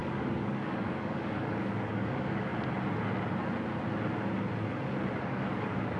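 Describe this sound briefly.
Steady, even drone of a WW2 bomber's piston engines, a low hum with a slight pulsing beat.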